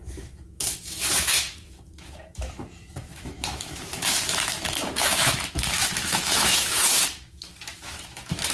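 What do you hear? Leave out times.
Wrapping paper being ripped and crumpled off a gift box by a small child, in irregular bursts of tearing and rustling with short pauses between.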